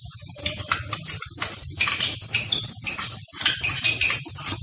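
Spatula stirring and scraping a thick yogurt and cashew paste masala around a pan, with short irregular scrapes and clicks a few times a second.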